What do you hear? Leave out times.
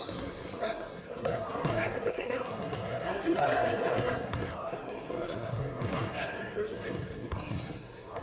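A basketball bouncing repeatedly on a hardwood gym floor, with players' voices talking around it. The sounds echo in the large gym hall.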